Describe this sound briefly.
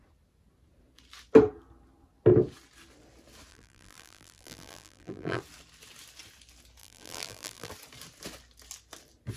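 Bubble wrap crinkling and rustling in bursts as a mug is wrapped in it by hand. Earlier, a cardboard box and packing supplies are handled.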